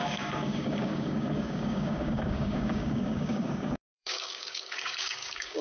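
Water running from an outdoor tap fed by a solar-powered borehole's storage tank, splashing over hands beneath it; it begins after a cut about four seconds in. Before that, an insect's high steady whine over outdoor ambience.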